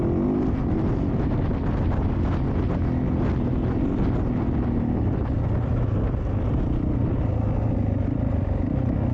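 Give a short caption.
2020 Yamaha YZ450F dirt bike's single-cylinder four-stroke engine running under load while riding, its pitch rising and falling again and again with the throttle.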